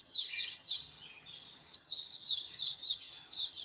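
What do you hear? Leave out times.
Caged white-eye (mata puteh) singing a long, rapid run of high chirping notes, in phrases broken by short pauses.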